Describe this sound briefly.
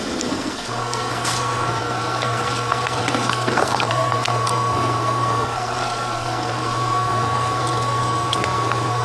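Electric sashimi slicing machine running, cutting squid into thin strips: a steady motor hum with a high whine and light clicking.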